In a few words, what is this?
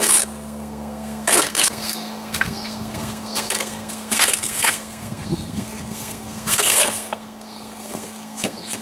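spade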